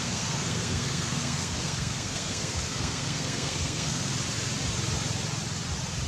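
Steady outdoor background noise: an even hiss with a low, fluttering rumble, without distinct events.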